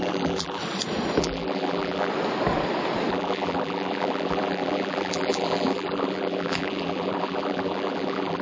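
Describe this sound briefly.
Shallow, fast mountain stream rushing over rocks and stones: a steady, even rush of water, with a few faint clicks scattered through it.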